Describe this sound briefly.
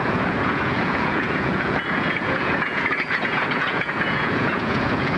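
South Maitland Railways steam tank locomotive (a 2-8-2T of the 10 class) working a train of coal wagons, with steady exhaust and running noise throughout.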